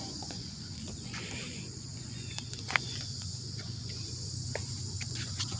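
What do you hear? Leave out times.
Steady high-pitched insect chorus, with a few short high chirps and faint clicks over a low steady hum.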